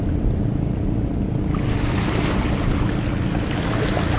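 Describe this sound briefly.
Wind rumbling on the microphone over small waves lapping at the shoreline.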